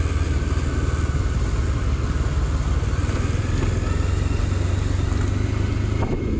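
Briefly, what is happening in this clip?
Bajaj Dominar 400 single-cylinder motorcycle engine running steadily under way, heard from the rider's position.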